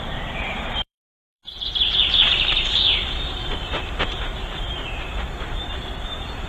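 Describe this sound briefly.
Wildlife camera's microphone picking up a steady hiss and low rumble of woodland ambience, with faint small bird chirps scattered through.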